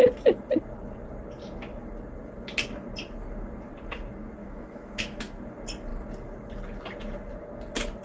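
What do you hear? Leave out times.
A kitten playing with toys: scattered light clicks and knocks.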